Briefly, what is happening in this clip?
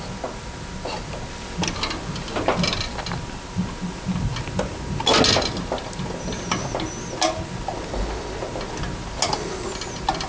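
Flat-headed screwdriver and push-on spade connectors clicking and scraping against the terminal block of a ceramic hob's radiant hotplate element as the connectors are prised off. Irregular small clicks.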